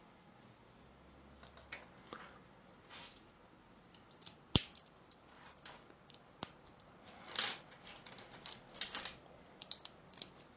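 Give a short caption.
Plastic LEGO bricks clicking as they are handled and pressed together during assembly: irregular, scattered sharp clicks.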